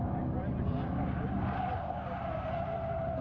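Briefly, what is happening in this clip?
A Ford Mustang drifting: its engine revs rise and fall again and again as the throttle is worked, over the squeal of tyres sliding on the asphalt.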